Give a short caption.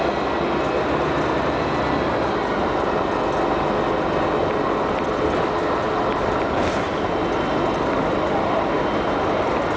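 Orion V transit bus with a Detroit Diesel Series 50G natural-gas engine and Allison B400R automatic transmission running steadily, a loud even mix of engine, drivetrain and road noise with a faint steady whine.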